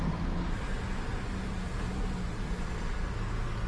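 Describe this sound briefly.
Bus engine running and road noise inside the cabin as the bus drives on an unpaved dirt road: a steady low drone under a constant rumble.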